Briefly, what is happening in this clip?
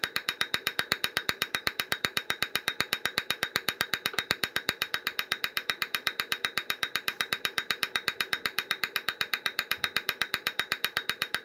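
Direct-injection fuel injector being fired over and over by a peak-and-hold driver.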